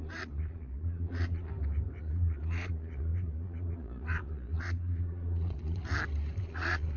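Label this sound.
duck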